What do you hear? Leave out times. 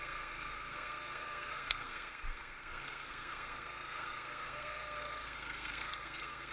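The small gasoline engine of a hydraulic log splitter runs steadily, its note shifting a few times as it takes load. Several sharp cracks and knocks of oak rounds splitting and wood being handled stand out from the engine.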